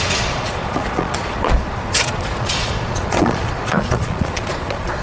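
Doors of a 2013 Subaru XV Crosstrek being worked by hand. A solid thump comes about one and a half seconds in, then another about three and a half seconds in, with a smaller knock and latch and handle clicks around them, as the rear door is shut and the front passenger door opened.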